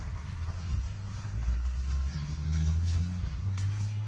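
Small birds chirping here and there over a loud, steady low rumble.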